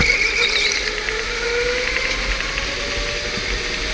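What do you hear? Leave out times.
Electric go-kart motor whining, its pitch rising and falling again and again as the kart speeds up and slows, with tyres squealing in short bursts through the corners several times.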